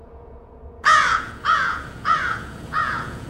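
A bird calling in a series of repeated calls, a little under two a second, each falling in pitch. The calls start about half a second in and fade as they go on.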